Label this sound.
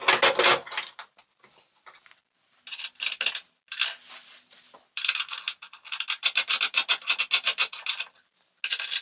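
power drill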